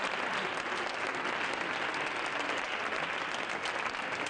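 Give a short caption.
A large group of people clapping continuously and out of step, a dense patter of many hands.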